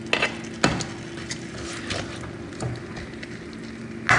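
A black plastic ladle knocking against the side of a stainless steel pan as thick sauce is spooned over chicken and eggs: two knocks within the first second and a sharper one near the end, over a faint steady hum.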